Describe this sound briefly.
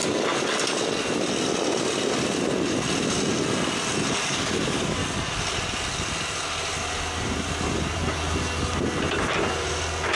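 Caterpillar 320C hydraulic excavator clearing brush.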